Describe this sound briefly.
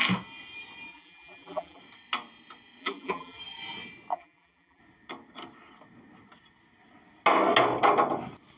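Oil draining from a lathe gearbox into a round metal drain pan.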